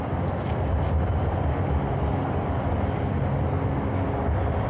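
A steady low mechanical rumble, with a low hum running under it.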